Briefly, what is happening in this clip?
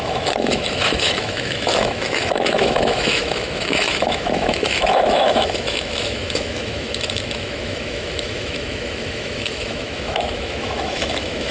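Bicycle rolling over a rocky, gravelly trail: tyres crunching and crackling on loose stones, with many sharp clicks and knocks as the bike jolts over rocks.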